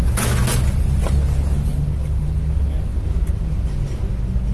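A metal PC tower case being grabbed and turned around, giving a few sharp knocks in the first second and a half, over a steady low rumble.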